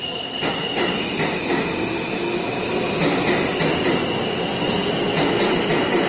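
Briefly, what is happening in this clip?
R160 subway train arriving along an underground platform.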